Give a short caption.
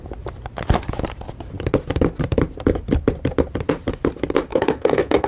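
Long fingernails tapping rapidly on a small cardboard candy box close to the microphone, a dense patter that thins out to separate taps. Further on, fingernails tap and scratch on a large cardboard box, with hissier scraping runs.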